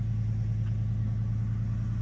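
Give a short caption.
1972 Ford F100's 360 V8 idling steadily.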